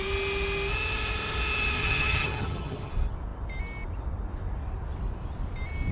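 Twin 30mm brushed electric ducted fans spooling up to a high whine, held for about three and a half seconds, then throttled back to a quieter whine. Two short beeps about two seconds apart come from the transmitter's low-voltage alert, its voltage dropping as the fans are revved.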